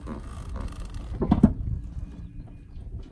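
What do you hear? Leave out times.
Rear seat of a Ford F-250 Super Duty being lowered back into place over the amplifiers.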